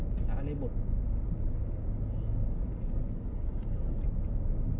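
Steady low rumble of a car driving along a road, its engine and tyre noise heard from inside the cabin.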